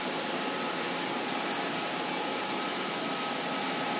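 Steady even hiss with a faint high hum underneath, unchanging throughout, as of a machine or fan running.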